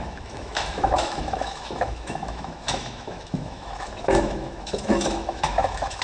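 Irregular knocks and clatter of gear and rifle handling from a moving airsoft player, heard close up through a rifle-mounted camera, with brief muffled voices about halfway through.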